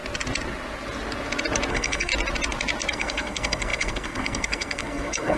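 A quick run of faint, sharp clicks, about ten a second for a few seconds, with a louder single click near the start and another near the end: a small animal at a feeding station pecking or gnawing at its food.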